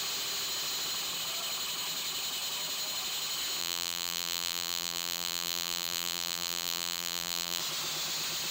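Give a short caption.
Small brass twin-cylinder model steam engine running fast: a loud, steady hiss from its exhaust with rapid beats.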